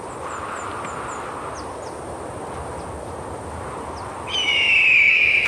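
Outdoor wind noise rising and falling gently. About four and a half seconds in, a single loud, high bird cry sounds, falling slightly in pitch and lasting about two seconds.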